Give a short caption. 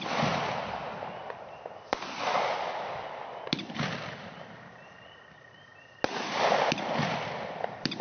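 King of Brocades multi-shot firework cake firing an uneven, rapid string of shots, each sharp bang trailed by a fading hiss.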